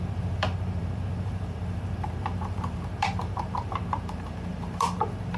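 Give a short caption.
Sharp taps and clicks of a wooden tongue depressor against a plastic cup as resin is scraped out of it into a silicone mold.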